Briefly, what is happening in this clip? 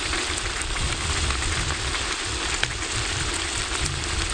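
Chicken and sliced palm fruit sizzling and bubbling in a large metal cooking pot, while a metal ladle stirs and clicks now and then against the pot's side.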